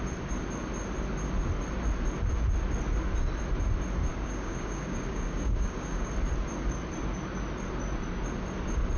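Soft scratching of a Staedtler Mars Lumograph 8B graphite pencil drawing on paper, under a steady high-pitched tone.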